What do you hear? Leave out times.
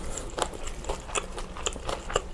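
Close-miked chewing of a mouthful of Spam kimchi stew: a steady, irregular run of wet mouth clicks and smacks.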